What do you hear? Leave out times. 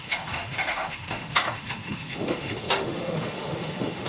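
A few sharp clicks as a long gas lighter is worked at the burner of a Kings two-burner gas camp stove.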